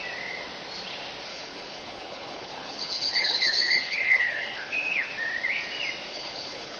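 Birds chirping over a faint, steady outdoor background hiss. A run of short rising and falling chirps starts about three seconds in and lasts until near the end.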